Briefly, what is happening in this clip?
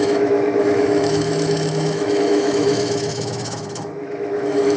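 Wood lathe running with a steady hum while a hand-held turning tool scrapes and cuts into the face of a spinning wooden blank, a rasping hiss.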